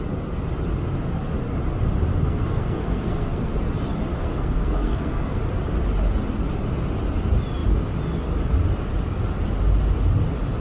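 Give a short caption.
Road traffic on wet pavement.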